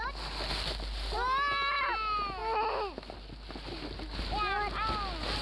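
Thin black plastic bag crinkling and rustling as it is torn off a cardboard toy box, with high-pitched voices calling out several times over it.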